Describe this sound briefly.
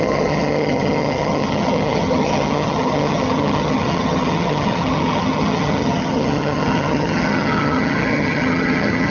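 LG window air conditioner running: a steady hum under an even rush of air.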